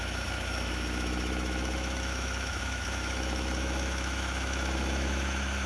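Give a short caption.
The air-cooled 2007cc flat-four of a 1973 VW Beetle 1303S on Weber 48 IDA carburettors, running under way and heard close up from inside the engine bay.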